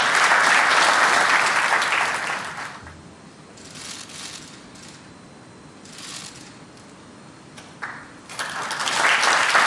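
Audience applauding for about three seconds, then dying down to a few scattered claps, with applause picking up again near the end.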